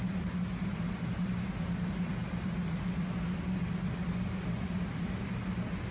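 Commercial kitchen machinery running: a steady low hum with an even rushing hiss over it.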